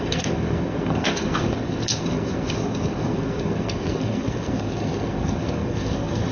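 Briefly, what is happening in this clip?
Thin plastic food tray handled and set down on a metal counter: a few light clicks and knocks.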